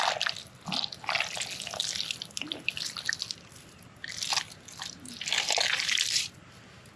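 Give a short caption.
Wet mud and water squelching and splashing in short, irregular bursts.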